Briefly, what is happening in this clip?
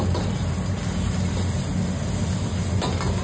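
Stir-frying in a wok: a metal ladle scrapes and clanks against the wok a few times while the food sizzles, over a steady low hum.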